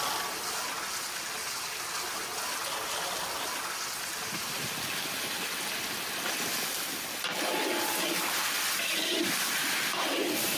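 Chopped vegetables and beef tripe sizzling in oil in a large kazan cooking pot. About seven seconds in there is a sharp knock, then a metal skimmer scrapes and clinks against the pan as the food is stirred.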